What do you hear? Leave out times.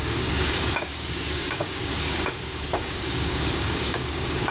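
Diced tomatoes and peppers frying in a non-stick pan, a steady sizzle, with a wooden spatula stirring and knocking sharply against the pan now and then.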